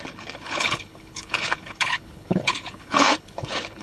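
Ice cubes clinking in a plastic cup of iced drink, with sips from the cup, in several short bursts.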